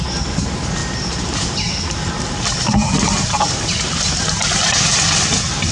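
A macaque climbing through a tree: leaves rustling and branches knocking in a run of sharp clicks from about two and a half seconds in, over a steady forest background hiss.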